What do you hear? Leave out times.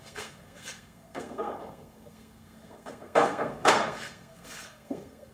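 Irregular knocks and clunks of steel roll-cage tubing being shifted and fitted into place inside a pickup truck's cab.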